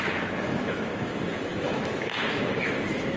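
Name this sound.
table tennis ball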